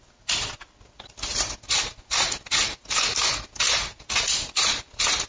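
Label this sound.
pepper mill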